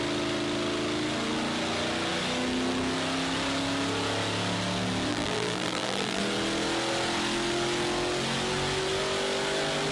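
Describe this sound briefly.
A 440 Mopar big-block V8 stroked to 512 cubic inches, making a full-throttle pull under load on an engine dyno. Its note climbs steadily in pitch as the revs rise through the pull.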